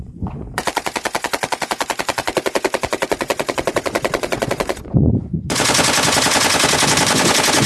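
AK-12 5.45 mm assault rifle firing on full auto: a fast, even string of shots lasting about four seconds, a short pause, then a second long burst of about four seconds.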